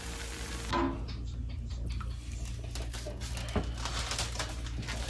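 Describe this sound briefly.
Lids of electric roaster ovens handled and lifted off, with light clinks and a few small clicks over a low steady hum.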